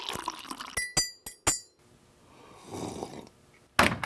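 Coffee pouring in a stream from a glass press pot into a ceramic mug, ending about a second in. Three sharp, ringing glass clinks follow, then a soft swell of low noise.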